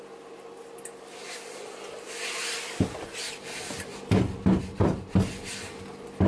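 Loaf mold full of hot process soap lifted and banged down on a cloth-covered table to settle the soap and knock out air pockets. There is a single thump a little past two and a half seconds in, then a quick run of four thumps and, near the end, a run of three more.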